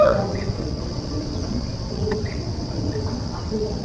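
The falling end of a rooster's crow in the first half second, then a steady high-pitched insect drone with faint scattered calls.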